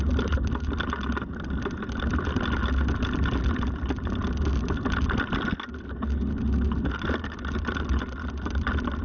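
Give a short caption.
Handlebar-mounted camera on a mountain bike riding an off-road forest trail: wind buffeting the microphone, with the tyres running over dirt and rock and frequent short rattles and knocks from the bike jolting over bumps.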